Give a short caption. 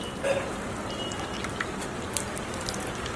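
Water poured from a plastic mug splashing and trickling over stacked clay bricks, with scattered drips.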